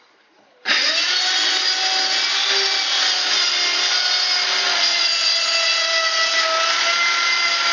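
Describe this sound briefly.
Handheld power tool running steadily under load as it cuts through the cured fibreglass-and-resin edge of a mold layup, a constant motor whine with a cutting rasp.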